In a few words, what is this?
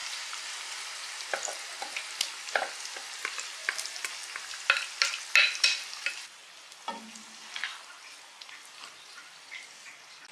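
frying pan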